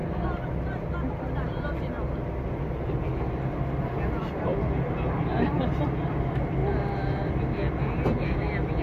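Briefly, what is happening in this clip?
Ferry engine running with a steady low drone throughout, under the chatter of a crowd of passengers on deck.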